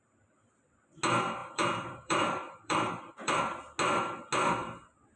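Seven loud, sharp knocks, evenly spaced a little under two a second, each ringing out briefly.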